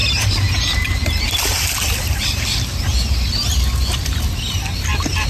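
Outdoor ambience of a mixed flock of park birds feeding around a bench, with scattered small clicks and faint bird calls over a steady low wind rumble on the microphone. A brief harsh, noisy burst comes about a second in.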